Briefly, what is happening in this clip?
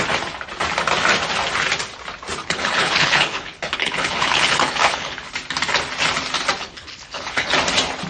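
Loose gravel crunching and crackling under the wheels of a power wheelchair as it drives across a gravel bed. The sound swells and eases in uneven waves, with short lulls now and then.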